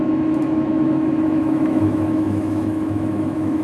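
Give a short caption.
Steady electric hum of an electric cooktop running under an aluminium pot of boiling thick mung dal, which is being stirred with a wooden spatula.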